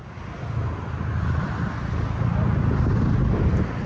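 Straight-piped exhaust of a 2021 Ford F-150's twin-turbo 3.5L EcoBoost V6, with an X-pipe and the mufflers and resonators deleted, rumbling deeply at low speed as the truck is backed out. It grows steadily louder over the first three seconds or so.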